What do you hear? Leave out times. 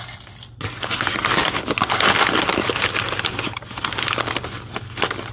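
A foil-lined coffee bean bag being crinkled, rustled and torn open by hand, in irregular bouts with a few short, sharp rips. A steady low hum runs underneath.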